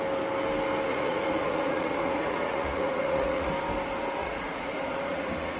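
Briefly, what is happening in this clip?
Dyson upright vacuum cleaner running steadily.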